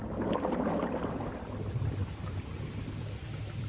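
Deep, steady underwater rumble, swelling louder in the first second.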